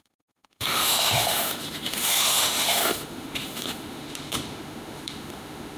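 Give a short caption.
Silicone spatula scraping and folding thick cake batter in a glass bowl, with a few sharp taps against the bowl.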